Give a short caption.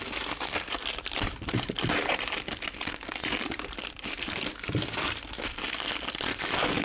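Silver foil wrappers of Topps Chrome trading-card packs crinkling and crackling as they are handled and torn open by hand, a steady run of irregular crackles.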